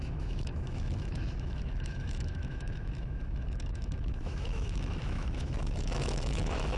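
Car driving on a snowy road, heard from inside the cabin as a loud, steady low rumble of tyres and road noise. About six seconds in a louder rushing noise with sharp clicks comes in as the car runs off the road into the snowbank.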